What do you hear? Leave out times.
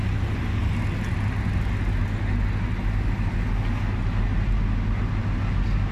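Steady city road-traffic noise: a constant low rumble of cars, buses and scooters, with no single vehicle standing out.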